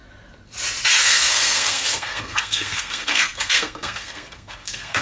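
A latex twisting balloon being inflated: a loud hiss of rushing air about a second in that fades over a second or so, then a string of short rubbery squeaks and rubs as the inflated long balloon is handled at its neck.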